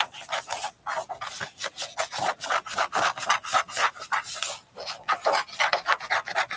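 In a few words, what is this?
scissors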